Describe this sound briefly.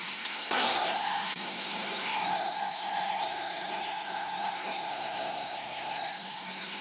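Benchtop table saw running and ripping boards into strips, its motor whine sagging in pitch each time the blade bites into the wood and recovering between passes.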